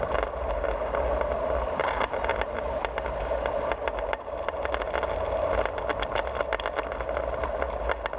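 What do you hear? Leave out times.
Oxelo 7 kick scooter's wheels rolling over stone paving slabs: a steady rolling hum and rumble with many small clicks as the wheels cross the joints between the slabs.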